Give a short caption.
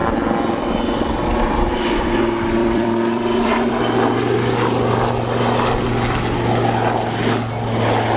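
Westland Lynx helicopter in flight: the main rotor and twin Rolls-Royce Gem turboshaft engines give a loud, steady drone with a low hum.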